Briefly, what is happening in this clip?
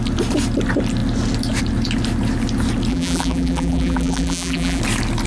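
Bullmastiff puppies licking and smacking at wet puppy mush.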